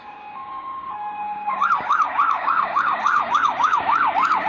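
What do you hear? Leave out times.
Sirens of fire engines passing one after another.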